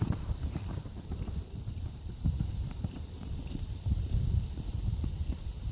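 Two-year-old horse's hooves thudding softly on sand while it lopes under a rider.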